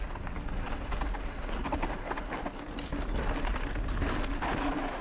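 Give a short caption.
Mountain bike descending a steep, stony singletrack: tyres crunching over loose gravel and rocks, the bike rattling and clicking over the bumps, and wind rumbling on the microphone.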